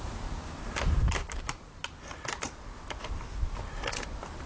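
Paper-wrapped brisket being prodded and handled on a smoker rack: scattered sharp crinkles and clicks, with a dull thump about a second in.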